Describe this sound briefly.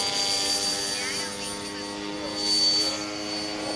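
Turbine engine of a large radio-controlled F-15 Eagle model jet, a steady high whine through its takeoff run and climb-out.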